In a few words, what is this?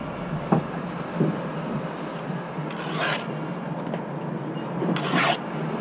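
trowel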